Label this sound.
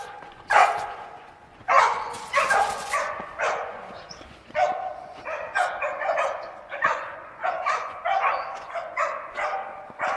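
dog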